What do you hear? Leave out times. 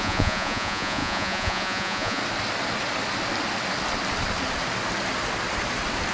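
Mountain stream rushing and splashing down small cascades over boulders, a steady dense rush of water.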